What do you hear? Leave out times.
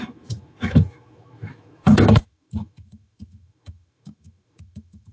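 Computer keyboard typing: keys tapped in an irregular run.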